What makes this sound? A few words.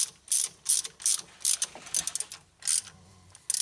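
ratchet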